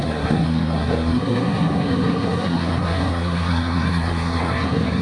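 Kobelco SK200 hydraulic excavator's diesel engine running loud and steady under working load, its low hum wavering slightly as the machine dumps a bucket and swings.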